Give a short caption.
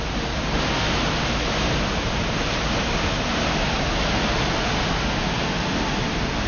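Steady rushing of a waterfall: a dense, unbroken noise of falling water, heavy in the low end.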